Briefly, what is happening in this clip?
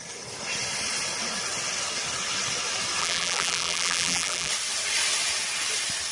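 Goat meat pieces frying in hot oil in a metal kadai, sizzling, with a metal spatula stirring and scraping against the pan.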